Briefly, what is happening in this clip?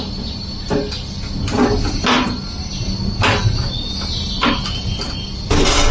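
Scattered clicks and knocks of tools and metal parts being handled during a workbench repair.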